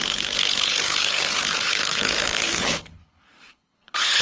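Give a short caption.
Cordless drill running under load into a timber beam.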